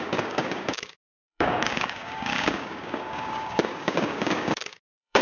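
Fireworks display: a dense run of bangs, pops and crackles from aerial shells and rockets, with a faint steady whistle in the middle. The sound cuts out completely twice for a moment, about a second in and near the end.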